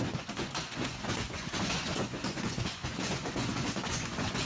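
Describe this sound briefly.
Hailstones pelting a metal barn and the ground in a dense, unbroken barrage of impacts, a loud clatter with no let-up.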